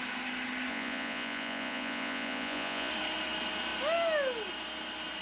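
Electric food processor motor running steadily, pureeing hot peppers and a lemon. Its pitch steps up a little near two and a half seconds in, and a short rising-then-falling tone rides over it about three and a half seconds in.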